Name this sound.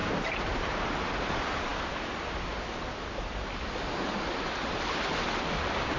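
sea waves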